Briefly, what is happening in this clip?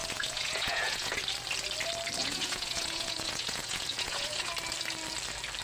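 Fish patties deep-frying in hot oil in a wok: a steady crackling sizzle with many small pops.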